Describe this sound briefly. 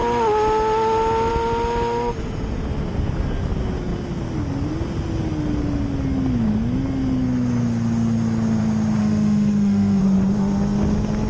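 Racing motorcycle engine heard onboard at speed.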